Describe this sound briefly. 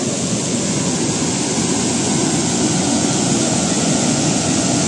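Floodwater from an overflowing lake rushing over its overflow weir and tumbling down the spillway.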